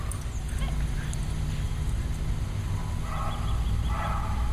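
Wind buffeting the microphone as a steady low rumble, with two short pitched calls about three and four seconds in.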